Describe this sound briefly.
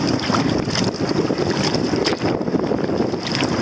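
Wind buffeting the microphone over choppy water lapping against a kayak hull, with the splash and drip of kayak paddle strokes.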